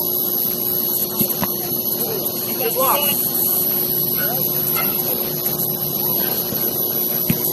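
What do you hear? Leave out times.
Steady high-pitched hiss with a steady low hum under it, and a few faint distant shouts from players on the pitch.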